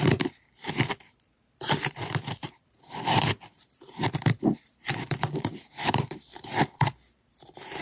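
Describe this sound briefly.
Small plastic spoon scraping and stirring through granular citric acid crystals in a small cup. The crunching, scraping strokes come in irregular runs with short pauses between them.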